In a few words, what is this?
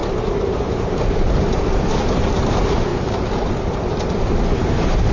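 wind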